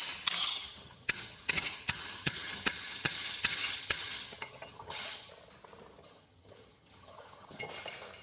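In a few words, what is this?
ratchet spanner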